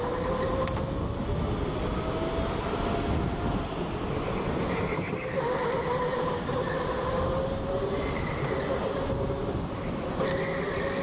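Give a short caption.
Electric go-kart motor whining under acceleration, its pitch climbing along each straight and dropping back as the kart slows for the corners, over and over, above a steady rumble of tyres on the track.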